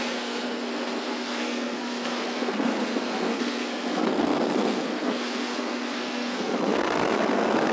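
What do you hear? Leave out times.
Small motorboat under way: the engine's steady hum under wind buffeting the microphone and water rushing along the hull.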